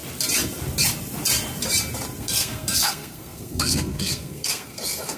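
Metal spatula stirring and scraping sliced onion and chillies around a wok as they fry: quick scrapes and clinks about twice a second, over a low rumble.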